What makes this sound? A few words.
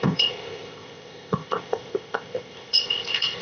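whisk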